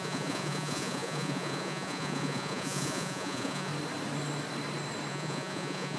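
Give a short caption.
Bombardier Innovia APM 256 rubber-tyred automated metro train running past on an elevated concrete guideway as it pulls into the station. Steady rolling noise with a low, pulsing hum and a thin, constant high whine.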